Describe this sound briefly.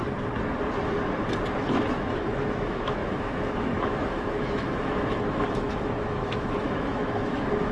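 Steady rolling road noise and wind of a bicycle riding along a paved street, with a steady low hum and a few light clicks.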